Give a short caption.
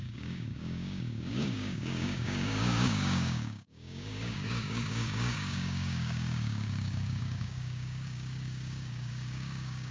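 Quad bike engine running and revving.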